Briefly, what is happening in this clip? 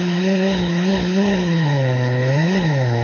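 Gas chainsaw with a 20-inch bar bucking a large log, its engine pitch rising and falling as the chain bogs under load and frees up in the cut.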